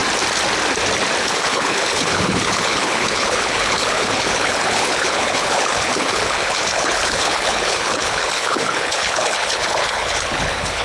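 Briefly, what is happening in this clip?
Shallow river water rushing and rippling steadily over a stony bed, with small scattered splashes from bare feet wading through it.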